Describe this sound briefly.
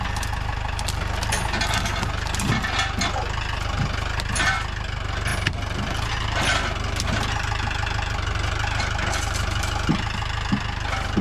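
Mahindra compact tractor's diesel engine running.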